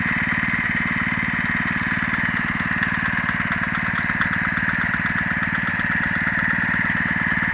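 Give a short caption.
Small Honda petrol engine on a two-wheel hand tractor running steadily at an even speed, idling while the tractor stands still.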